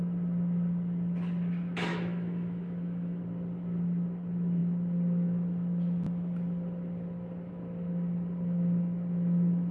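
Steady low motor hum, as from a kitchen range hood fan running over a gas stove, with a short hiss about one and a half seconds in and a single click about five and a half seconds in.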